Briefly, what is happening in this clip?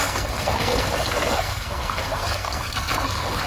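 Water trickling and splashing.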